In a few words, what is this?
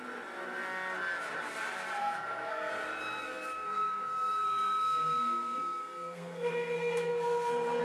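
string ensemble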